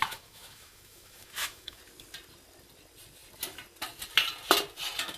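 Thin galvanised steel drywall profile handled and pressed into place by hand: a few scattered sharp metallic clicks and taps, most of them close together toward the end.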